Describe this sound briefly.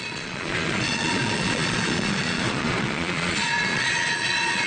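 Freight train hopper cars rolling past on a curve, with a steady rumble of steel wheels on rail. High-pitched wheel flange squeal comes and goes several times as the wheels grind against the curved rail.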